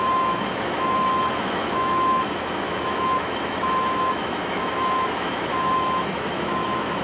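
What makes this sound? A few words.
reversing alarm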